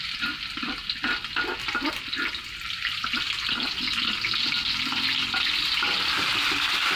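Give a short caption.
Chopped aromatics frying in hot oil in a wok.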